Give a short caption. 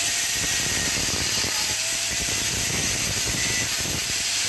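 Angle grinder grinding a steel pipe.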